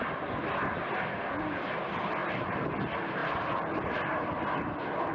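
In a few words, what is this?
jet engine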